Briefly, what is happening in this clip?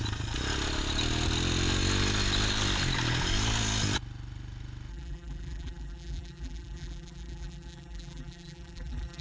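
ATV engine running, its speed rising and falling, with wind buffeting the microphone.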